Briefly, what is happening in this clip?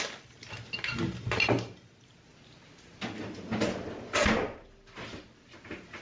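Groceries being unpacked onto a kitchen counter: on-and-off rustling and crinkling of a mesh shopping bag and snack-chip packaging, with sharp knocks as items, among them a tin can, are set down.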